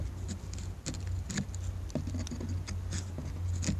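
Knife blade scraping and shaving resin-soaked lodgepole pine fatwood from a tree's scar, heard as faint, irregular scrapes and clicks, a little stronger about one and a half seconds in and near the end.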